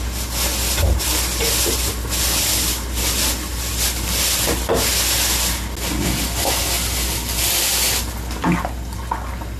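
A large pot of soup simmering on a portable gas burner, a hissing bubble that rises and falls, with a few light knocks as sliced green onion goes into the pot.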